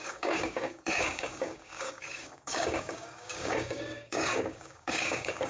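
Spatula stirring raw peanuts dry-roasting in a bed of salt in a kadhai, scraping and rattling against the pan in repeated strokes about once a second.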